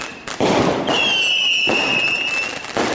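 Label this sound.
fireworks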